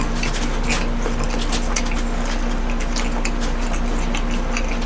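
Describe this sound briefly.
A person chewing a large mouthful of burger close to the microphone: irregular wet mouth clicks.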